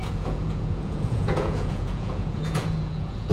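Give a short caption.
Door-closing chime of a Kawasaki-Sifang C151B metro train.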